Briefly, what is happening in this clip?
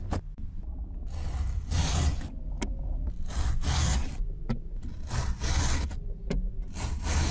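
Crunching, scraping strokes as a metal tool cuts into packed sand, one after another, over a steady low rumble.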